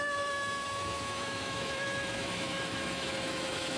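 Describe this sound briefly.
Diwali ground fountain firework (anar) spraying sparks with a steady hiss.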